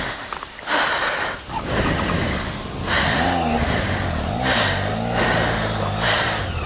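A man breathing hard and gasping inside a helmet. From about two and a half seconds in, a Triumph Tiger 800's engine is heard revving unevenly, its pitch rising and falling, as the bike is ridden slowly through deep mud ruts. The engine gets louder towards the end.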